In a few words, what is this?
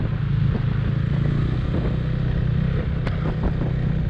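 motorcycle exhaust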